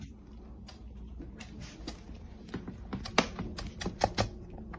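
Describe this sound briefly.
A cat eating dry kibble from a plastic bowl: irregular light clicks and crunches.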